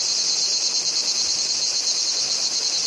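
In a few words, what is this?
river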